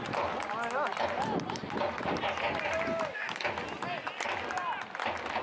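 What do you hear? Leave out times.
Stadium crowd clapping and applauding, with scattered voices calling out over it.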